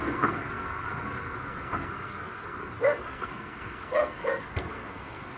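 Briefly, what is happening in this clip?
Steam train on a 15-inch gauge line pulling away and fading into the distance.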